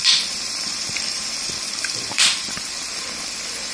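Homa fire crackling: two sharp pops from the burning fuel in a square metal fire pit, about two seconds apart, with a couple of faint ticks between.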